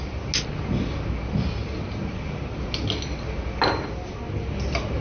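A handful of sharp metallic clinks and taps from hand tools and loose parts while an old piston water pump is being dismantled, the loudest about two-thirds through, over a steady low rumble.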